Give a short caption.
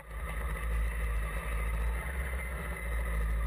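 Honda CBR 600 F Sport's inline-four engine running at low revs as the bike rolls slowly, with heavy low rumble on the tank-mounted microphone.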